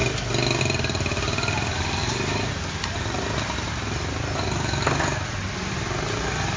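Road traffic: the engines of cars and motorcycles running as they drive slowly past, a steady low rumble.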